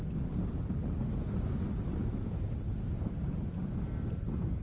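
Airflow rushing over the microphone of a camera mounted on a hang glider's wing in flight: steady, unbroken low wind noise.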